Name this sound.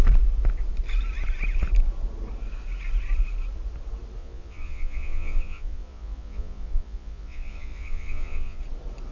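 fishing reel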